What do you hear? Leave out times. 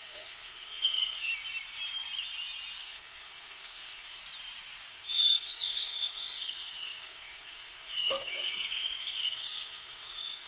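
Nature ambience.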